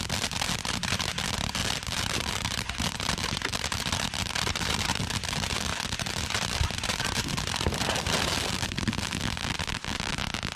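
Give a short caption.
Fireworks crackling and popping in a dense, rapid, continuous stream.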